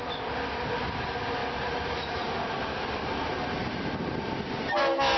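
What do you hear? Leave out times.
Diesel locomotive horn on a freight train sounding three blasts.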